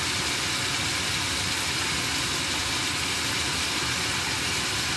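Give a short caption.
Diced carrot and chayote sizzling in oil in a frying pan: a steady, even hiss that does not change.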